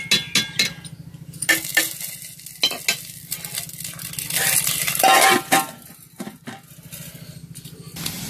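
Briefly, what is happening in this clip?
Gram-flour pakodas sizzling in hot oil in a steel kadhai, with a metal slotted spoon clinking against the steel wok and pot in quick runs of taps.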